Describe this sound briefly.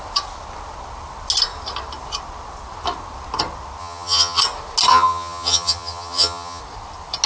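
Irregular metallic clicks and clinks of a small wrench working the exhaust flange bolts on a 168F single-cylinder diesel engine.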